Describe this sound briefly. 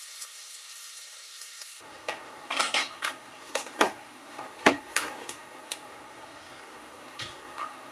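Scattered small clicks and taps of a screwdriver and hard plastic parts on a COM2003 steering column switch module as it is unscrewed and taken apart.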